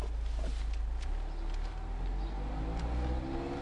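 Car engine running under way in an open-top roadster, with a steady low rumble; about halfway through its note rises gradually as the car accelerates.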